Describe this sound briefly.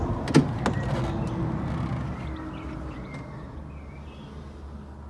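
A door of a 1997 Subaru E12 Libero van being opened.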